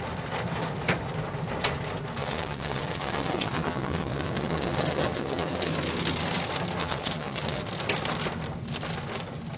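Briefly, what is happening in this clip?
Heavy rain and hail pelting a car's windshield and roof, heard from inside the cabin as a dense hiss scattered with sharp strikes.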